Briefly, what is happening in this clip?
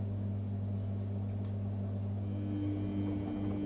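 Samsung front-loading washing machine in the main wash of a Cottons 30° Intensive cycle: a steady motor hum as the drum tumbles the laundry.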